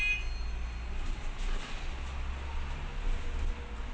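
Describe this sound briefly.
Cabin noise inside a London double-decker bus: a steady low rumble of the engine and road.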